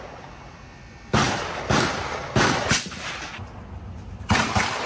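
Ruger SFAR semi-automatic rifle firing: six sharp gunshots at uneven intervals, the last two about a quarter of a second apart near the end.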